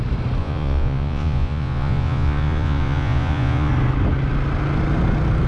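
Steady low rumble of a moving road vehicle, engine and road noise, with a faint steady hum rising above it for a couple of seconds after the middle.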